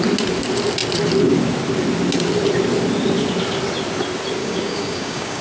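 A few light clicks of glass beads and a beading needle being handled, over a steady low background hum.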